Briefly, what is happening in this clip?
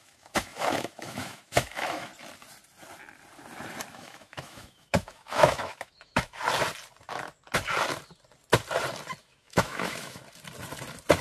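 A blade chopping and tearing through plant stalks: an irregular series of sharp strokes.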